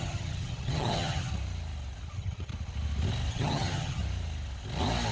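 2022 Husqvarna Norden 901's parallel-twin engine revved through an aftermarket Akrapovič slip-on muffler. It gets several quick throttle blips, each rising and falling back toward idle.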